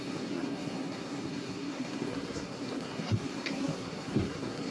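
Steady mechanical hum filling the room, with two short low thumps a little over three and four seconds in and a few faint clicks.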